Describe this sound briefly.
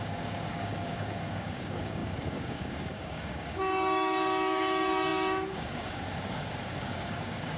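Pakistan Railways diesel locomotive engine running steadily alongside the platform.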